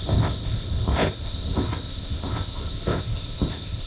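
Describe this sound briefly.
Steady high-pitched chorus of summer insects in several pitches, with faint regular footsteps on rock underneath.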